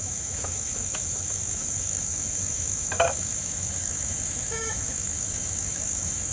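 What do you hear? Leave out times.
Crickets trilling steadily in one constant high note. Over it come hollow knocks of bamboo poles.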